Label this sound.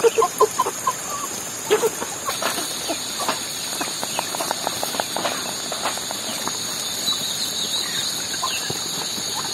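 chickens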